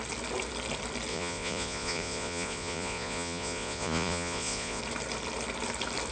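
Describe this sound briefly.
Sugar syrup bubbling and sizzling around pecans in a pot over the burner: a steady hiss with fine crackles.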